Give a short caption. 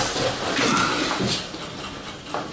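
Small plastic clicks and rustles from hands fitting a point motor onto a model railway turnout of Piko A-track.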